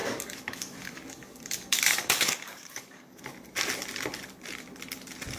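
Crinkling and rustling of a shiny black plastic wrapper being torn open and handled by hand, in irregular bursts, the loudest a little over one and a half seconds in.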